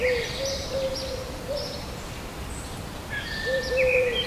Nova Gorica, Slovenija, Ledinski Park - Pričja Budnica